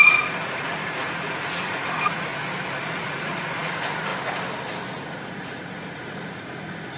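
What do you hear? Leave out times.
Metal lathe turning a steel workpiece, the tool cutting and throwing off long curly chips.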